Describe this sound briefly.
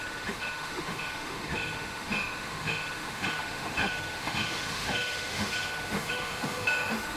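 Steam locomotive #1702, a 2-8-0 with its stack modified for a smoother exhaust, working slowly: a steady hiss of steam with a rhythmic beat of exhaust chuffs.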